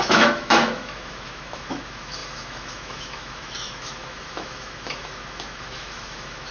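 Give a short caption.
Tableware clattering: spoons and metal bowls clinking, with a scattering of single clinks and a few bursts of louder clatter, over a steady low hum.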